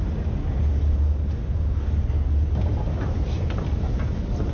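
Crowded subway station ambience: a steady low rumble under an even hubbub, with a few faint taps from about halfway through.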